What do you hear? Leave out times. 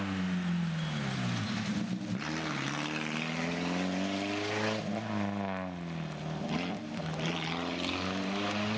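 Peugeot 306 XSi rally car's four-cylinder engine revving hard, its pitch climbing and falling again and again as it shifts gears and lifts off for hairpins.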